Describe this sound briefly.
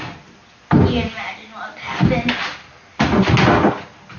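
Several sudden thumps and clatters of someone moving about and pressing on an aluminum boat's hull and deck.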